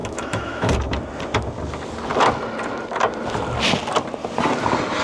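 Footsteps and the knocks and clatter of a door being opened as people go inside, an irregular series of sharp knocks with the loudest about two and a half seconds in.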